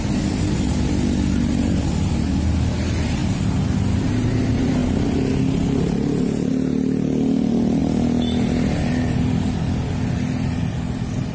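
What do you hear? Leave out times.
Road traffic of cars and motorcycles passing on an adjacent multi-lane road, a steady engine and tyre drone.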